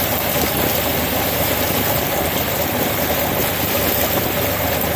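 Steady rush of water along the hull of a sailboat under way on a river.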